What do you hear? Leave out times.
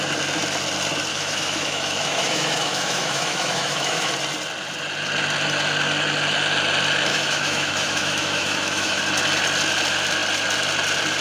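Homemade mini corn sheller running steadily: a belt-driven electric motor salvaged from a water pump whirs while maize cobs are fed in and their kernels are stripped off.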